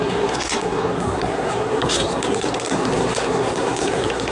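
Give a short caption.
Crinkly plastic chocolate-bar wrappers being handled and torn open.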